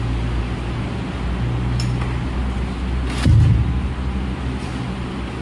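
Handling noise while an oil-bath air cleaner bowl is refilled: a single sharp knock with a short ringing tail about three seconds in, over a steady low hum.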